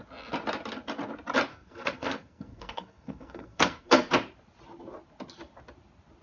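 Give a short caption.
Plastic knocks, clicks and clatter from the housing of an Electrolux Epic 6500 canister vacuum as it is handled and its shell pressed back together.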